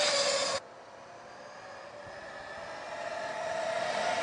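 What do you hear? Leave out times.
Homemade 90-volt, 20 kW electric dirt bike's motor and belt-and-chain reduction drive whining as it rides past, swelling as it nears and bending down in pitch as it passes.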